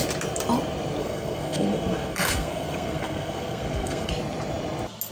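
Pot of water boiling with a steady bubbling hiss as spaghetti goes in, with a few light clicks; the sound cuts off abruptly about five seconds in.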